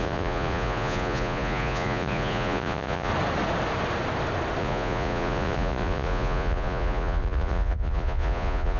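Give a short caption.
Wind buffeting the microphone over the steady rush of waves breaking on the shore.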